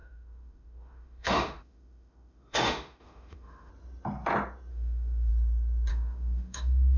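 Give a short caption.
A series of sharp knocks and clicks at uneven spacing, about nine in all.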